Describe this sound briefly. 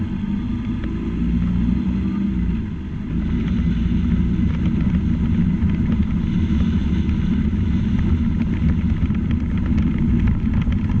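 Motor vehicle engine running while driving along, with road noise.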